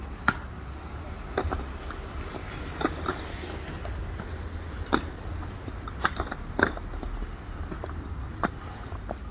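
Concrete paving blocks clacking and knocking against each other as they are set by hand into a sand bed, irregular sharp clacks one or two a second over a steady low rumble.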